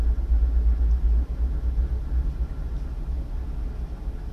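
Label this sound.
throat clearing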